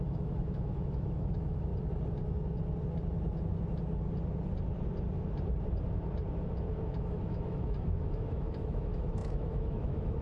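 Semi truck's diesel engine and tyre noise heard from inside the cab while cruising at highway speed: a steady drone with faint, evenly spaced ticks.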